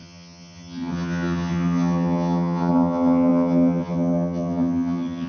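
An African buffalo gives one long, low, moo-like bellow of about four seconds, starting half a second in. Its pitch rises a little and falls back, with a short break near the end.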